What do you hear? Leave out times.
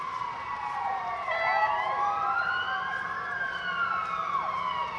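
Emergency vehicle sirens responding to a call, loud.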